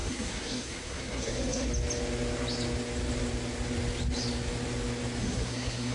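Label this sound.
bird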